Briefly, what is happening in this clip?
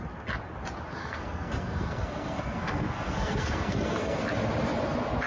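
Wind rumbling on the microphone over outdoor background noise.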